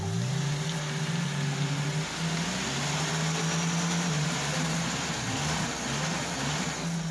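UAZ off-roader's engine revving hard as it pushes through deep mud: the revs climb sharply at the start, then rise and dip again and again under load, over a rush of the wheels churning the mud.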